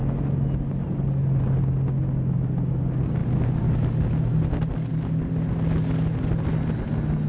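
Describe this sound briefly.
Pure stock race car engine running steadily at speed, heard from inside the car with wind rushing past.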